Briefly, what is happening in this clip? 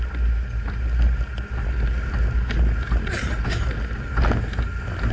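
Lifted Suzuki Sidekick's four-cylinder engine running as it drives slowly over snow, heard with heavy low wind rumble on the outside-mounted microphone.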